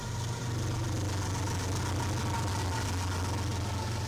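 BNSF diesel-electric freight locomotives passing close by, their engines making a loud, steady low drone.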